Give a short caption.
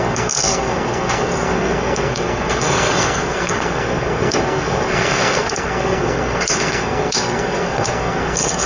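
Scattered small clicks and taps with faint rustling, from cables and plastic cable clips being handled on a VR headset strap.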